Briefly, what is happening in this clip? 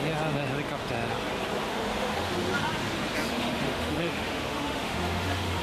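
City street noise: cars passing with tyres hissing on a wet road, mixed with indistinct voices of people outdoors.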